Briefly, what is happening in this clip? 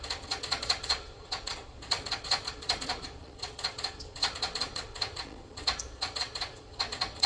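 Pet rat drinking from the metal sipper tube of a cage water bottle: fast, light clicking of tongue and teeth on the spout, in long runs with a few short breaks.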